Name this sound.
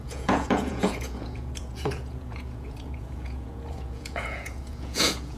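bowl and spoon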